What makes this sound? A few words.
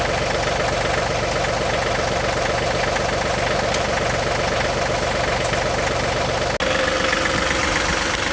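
tractor engine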